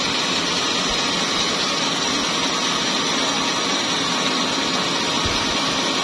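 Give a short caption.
Vertical band sawmill running steadily as its blade saws lengthwise through a small-leaf acacia log, ripping it into boards.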